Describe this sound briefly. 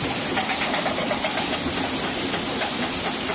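Hydraulic breaker on a tracked excavator hammering rapidly and without pause into stone masonry, over the excavator's diesel engine running under load.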